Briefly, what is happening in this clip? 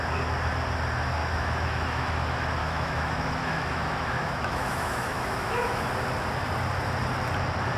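Steady low outdoor rumble, with a few faint short calls now and then.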